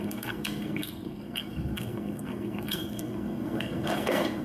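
Close-up eating of king crab legs: chewing, with scattered clicks and crackles as the shell is pulled apart. A louder single knock comes about four seconds in.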